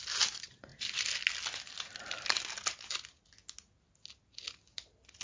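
Crinkling of a small clear plastic bag of round diamond-painting drills being handled between the fingers, in irregular crackles. The crackles are busiest in the first few seconds, go almost still, then pick up again near the end.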